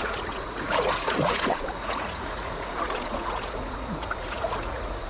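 Hands sloshing and splashing through shallow muddy water while groping for fish, most busily about a second in. A steady high-pitched whine runs underneath.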